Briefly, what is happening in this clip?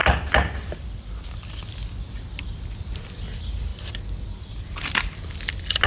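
Wooden baton striking the spine of a Taramundi fixed-blade knife, driving the blade at an angle into a dry branch.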